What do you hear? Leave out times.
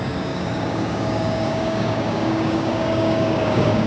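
Large farm tractor's engine running as it approaches, growing steadily louder, with a steady whine over the engine note.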